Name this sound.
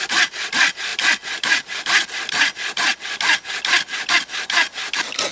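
axe and saw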